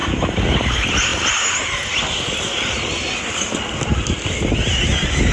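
1/8-scale off-road RC buggies racing, their motors whining and revving up and down as they go through the corners, with wind buffeting the microphone.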